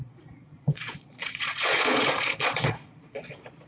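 A foil trading-card pack wrapper crinkling as it is torn open, a burst of about a second and a half in the middle, with a few faint ticks of cards being handled before and after.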